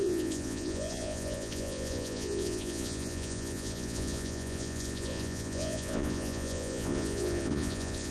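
Water hissing steadily from a whale-shaped sprinkler toy's thin jets onto wet concrete. A small child's voice makes a few long, falling drawn-out sounds over it, with a few short splashy knocks near the end.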